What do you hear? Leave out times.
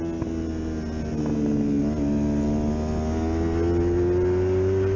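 Yamaha YZF-R25's parallel-twin engine at high revs on a track lap. Its pitch falls several times as the throttle closes and the bike slows for corners.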